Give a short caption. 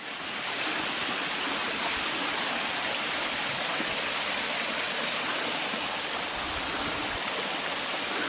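Mountain stream running over rocks: a steady rush of water.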